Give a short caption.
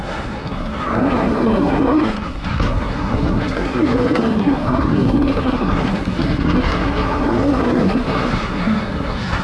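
Mountain bike riding down a dirt trail: tyres rolling over the ground and the bike rattling over bumps, with wind noise on the microphone.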